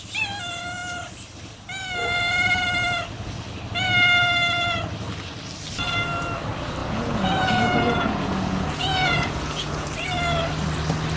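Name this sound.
cat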